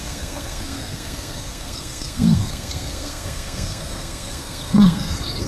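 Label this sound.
oryx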